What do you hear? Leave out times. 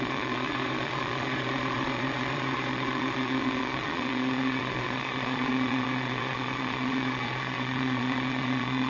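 Great Planes Piper J3 Cub RC model's motor and propeller running at climb power, a steady droning tone, heard close from a camera mounted under the wing with wind rushing past.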